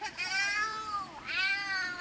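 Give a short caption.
Water splashing in an inflatable water-slide splash pool.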